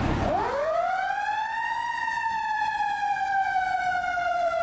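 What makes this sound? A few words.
siren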